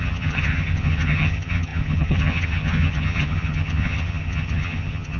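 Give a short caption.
Handling noise from a camera strapped to a dog's harness: irregular low thumps and rumble from the dog's movement, with wind on the microphone and a steady high hiss behind.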